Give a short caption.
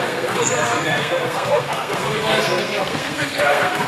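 Many voices chattering at once in a large, echoing sports hall, with balls bouncing and thudding on the hard floor at irregular moments.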